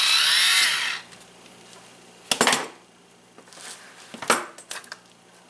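Battery-powered electric can opener whirring around a can of pie filling, its motor pitch wavering, on batteries the owner thinks may be running low; it stops about half a second in. Then two sharp clacks a couple of seconds apart as the opener is set down and the lid is lifted with a spoon.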